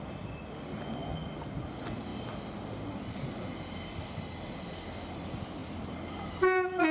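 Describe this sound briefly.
A Class 142 Pacer diesel multiple unit running in on approach with a steady rumble.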